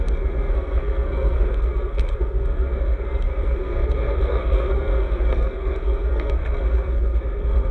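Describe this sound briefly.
Wind buffeting the microphone of a handlebar-mounted GoPro Hero 4 on a moving road bike: a loud, steady low rumble, with the bike's tyre and road noise beneath and scattered faint clicks.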